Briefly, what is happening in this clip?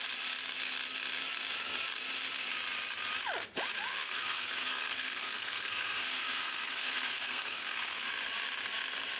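Die grinder with a burr spinning at a high steady whine over a hiss, cutting around the valve guide in the port of an aluminum LT-1 cylinder head to reshape the guide boss.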